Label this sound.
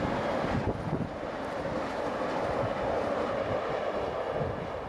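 train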